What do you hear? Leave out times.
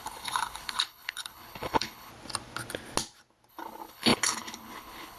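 Small sharp clicks and taps of a 2032 coin-cell battery and the hard plastic key fob shell as the battery is pressed into its holder, with light handling rustle between them.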